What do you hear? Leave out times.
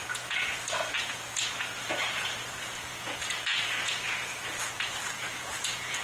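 Pembroke Welsh Corgi puppy chewing and pawing a plush toy on a hardwood floor.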